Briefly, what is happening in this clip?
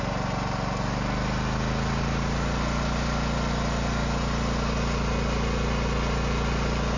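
Champion 100520 inverter generator's engine running steadily, freshly started.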